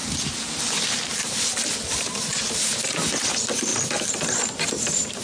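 Irregular small clicks and taps from fingers working the buttons and faders of a Mackie SR24·4 mixing console.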